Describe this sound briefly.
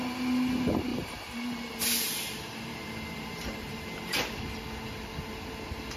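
Diesel Pak-Mor rear-loader garbage truck idling steadily, with scattered clanks and knocks of metal and debris.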